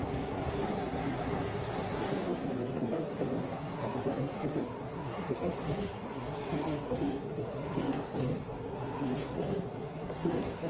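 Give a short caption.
Long container freight train passing through a station at speed. The wagons' wheels clatter over the rail joints in a continuous rhythm over a loud, steady rush of running noise.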